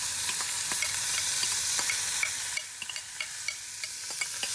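Hot oil tempering of mustard seeds, chana dal, dried red chili and curry leaves sizzling in a small steel pan, with scattered small ticks through the hiss. The sizzle eases a little about three seconds in as curd rice is tipped into the pan.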